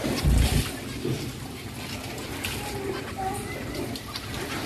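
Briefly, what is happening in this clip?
Zebra finches calling and chattering.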